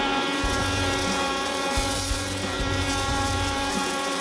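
Woodworking jointer running with a steady high whine while a board is pushed on edge along its fence across the cutterhead, with irregular low rumbles from the cutting.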